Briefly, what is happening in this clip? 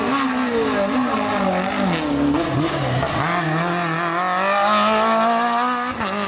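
Rally car engines revving hard, the pitch climbing and dropping as the drivers shift and lift.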